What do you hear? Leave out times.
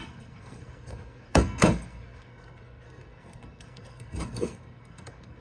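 Steel transmission parts knocking against a steel workbench during teardown.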